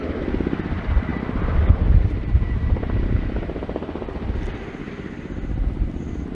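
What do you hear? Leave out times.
Kamov Ka-52 attack helicopter flying close overhead.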